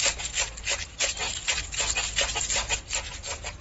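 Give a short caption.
Large kitchen knife chopping green onions on a wooden chopping block: a quick, steady run of light knocks, thinning out to scattered cuts.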